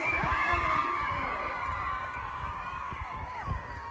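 A group of young cheerleaders screaming and cheering together: several high, held screams burst out at once and trail off over a few seconds.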